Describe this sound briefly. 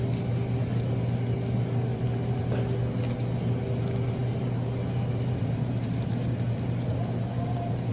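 Steady low hum of the kitchen's room background, with a few faint clicks and light handling sounds.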